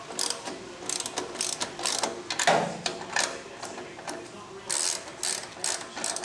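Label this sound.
ratchet wrench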